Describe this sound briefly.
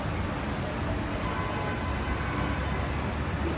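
Steady street traffic noise from taxis, cars and buses moving along a busy city avenue.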